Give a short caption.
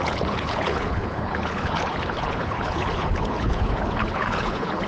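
Shallow river water rushing and burbling over a rocky riffle close by, with frequent brief splashes.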